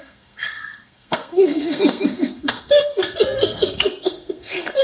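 A woman and a toddler laughing together, breaking out suddenly about a second in and going on in quick repeated bursts.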